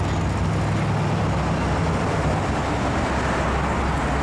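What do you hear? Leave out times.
Steady road traffic: cars and trucks driving through a busy multi-lane intersection, tyre noise and engines mixed.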